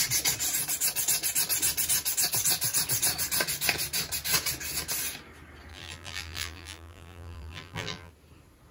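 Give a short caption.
Sandpaper rubbed by hand in quick back-and-forth strokes over the rusty steel face of a small anvil, scouring off the rust coating.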